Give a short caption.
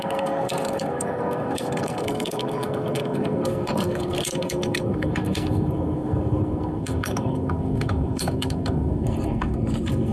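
Screwdriver and small screws clicking and ticking against an Autolite 2100 carburetor's aluminium body as the screws in its top are driven in: irregular light taps, a few sharper.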